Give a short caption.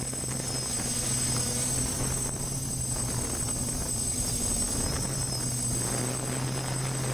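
Electric motors and propellers of a small remote-controlled camera aircraft, recorded from the aircraft itself: a steady droning hum with a thin high whine, its pitch shifting a little as it flies, over a rush of air.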